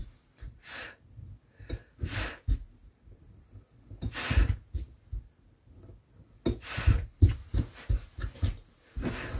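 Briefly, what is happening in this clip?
Hand woodcarving tool cutting into wood: short, irregular scraping strokes with brief pauses between them.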